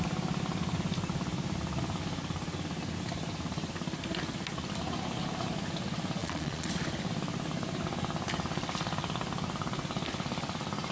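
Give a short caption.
Steady low rumble of a distant engine.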